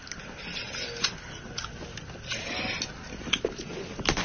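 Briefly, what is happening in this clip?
Close-up eating and handling noises.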